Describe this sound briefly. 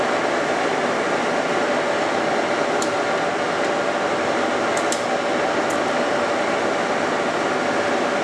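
Leblond Regal heavy-duty lathe running, a steady mechanical hum with a steady whine from its drive.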